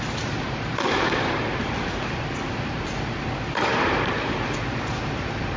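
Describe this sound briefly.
Tennis balls struck with rackets in a baseline rally.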